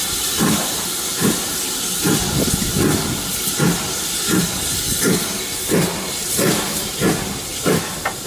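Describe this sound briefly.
Steam locomotive pulling away.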